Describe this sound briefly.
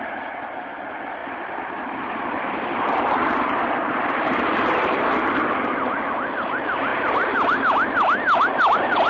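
Busy highway traffic passing steadily.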